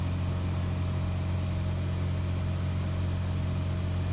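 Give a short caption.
Cockpit drone of a Cessna O-2A Skymaster flying on its rear engine alone, a six-cylinder Continental IO-360, with the front engine shut down and its propeller feathered.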